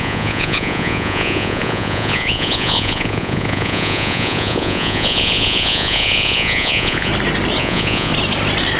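Birdsong: scattered chirps and short whistled glides, with a busier twittering stretch around five and a half to six and a half seconds in, over a faint steady low hum.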